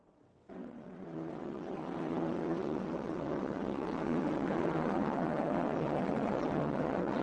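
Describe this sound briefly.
Steady vehicle engine noise with a low hum.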